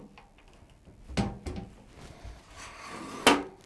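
A plywood board being handled on a table saw's top: a few knocks, a sliding rub, and a last sharp knock, the loudest, about three and a half seconds in.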